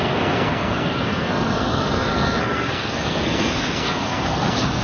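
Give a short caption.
Jet airliner engines. First an Airbus A321 rolls along the runway with a steady hum of several tones.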